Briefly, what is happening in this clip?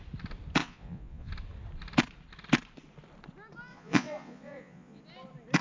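Airsoft rifles firing single shots.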